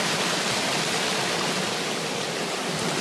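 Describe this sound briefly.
Sea surf breaking and washing over shoreline rocks, a continuous rush that swells and eases in three long surges.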